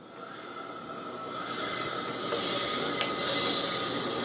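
Hand-cranked vertical sausage stuffer hissing as its piston is lowered onto the packed meat and trapped air escapes through the vent on top of the piston, with a faint whistle in the hiss. The hiss grows louder over the first couple of seconds, then holds steady.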